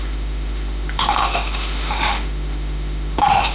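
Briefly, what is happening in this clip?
Metal spoon scraping wet dog food out of a tin can, in about four short bouts of scraping and clinking against the metal.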